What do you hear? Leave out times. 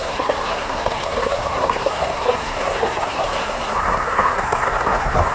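A shallow mountain stream babbling steadily over stones.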